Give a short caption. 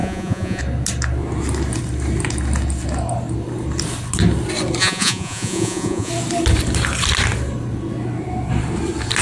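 Irregular clicks, taps and light knocks of small plastic toy parts being handled and fitted together, over a low steady hum.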